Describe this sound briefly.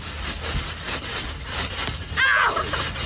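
Kids bouncing on a trampoline, with dull thumps and creaking from the mat and springs under them.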